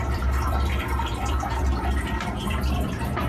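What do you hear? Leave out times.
Eljer Patriot toilet flushing: a couple of sharp clicks.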